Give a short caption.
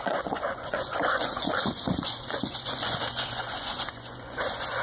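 Two dogs, a West Highland white terrier and a beagle-rottweiler mix, sniffing and scrabbling in dry leaves and bark around a log. Irregular crackles and rustles come in clusters.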